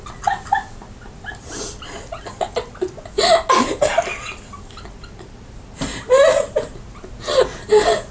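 Women laughing in short breathy bursts without words, loudest about three and a half seconds in, with more laughs near the end.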